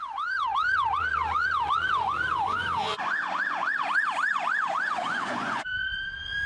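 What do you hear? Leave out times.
Emergency vehicle sirens.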